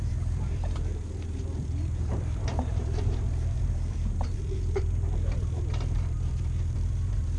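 Steady low hum of the fishing boat's engine, with scattered light clicks and knocks and faint distant voices.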